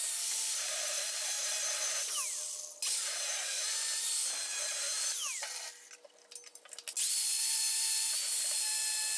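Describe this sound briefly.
Angle grinder with a thin cut-off wheel cutting through steel plate: a steady high whine over a rasping hiss.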